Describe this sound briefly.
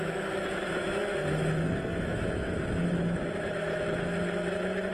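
Electric motors and propellers of a small camera drone in flight, heard through its onboard camera: a loud, steady whine whose pitch keeps shifting up and down.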